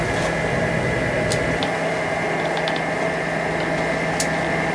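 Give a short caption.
Steady hum of a sailing yacht's auxiliary engine motoring through a calm sea.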